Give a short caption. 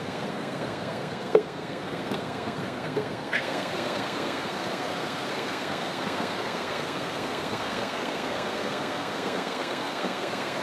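Shallow mountain stream running steadily over rocks.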